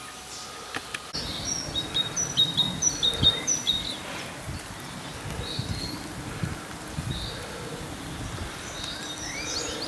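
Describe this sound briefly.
Small songbirds chirping in short, high, quick phrases, repeated several times.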